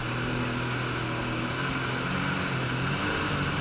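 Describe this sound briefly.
Jet ski engine running at speed while towing a tube.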